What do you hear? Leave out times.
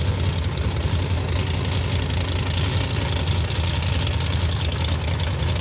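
Classic drag car's engine idling steadily at the starting line.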